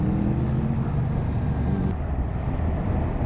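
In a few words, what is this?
motorcycle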